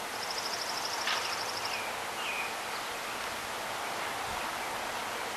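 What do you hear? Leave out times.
Distant songbirds outdoors.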